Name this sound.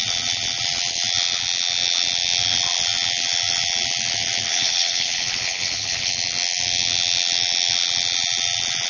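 tattoo machine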